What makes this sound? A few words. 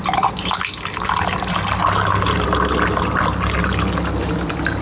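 liquid pouring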